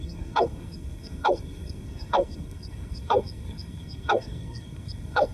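A bird calling: a sharp, quickly falling note repeated about once a second, evenly spaced. A faint, rapid high ticking runs underneath.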